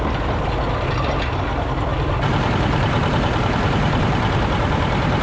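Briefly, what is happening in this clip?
John Deere 730 Diesel's two-cylinder diesel engine running steadily under load, pulling a culti-mulcher through tilled ground.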